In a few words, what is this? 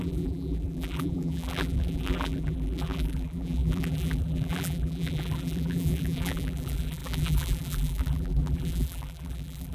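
footsteps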